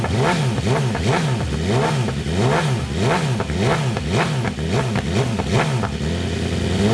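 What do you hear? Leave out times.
2020 BMW S1000RR's inline-four engine through an Austin Racing GP1R black ceramic full-system exhaust.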